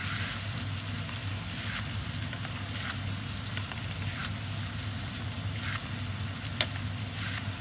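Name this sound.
frying steak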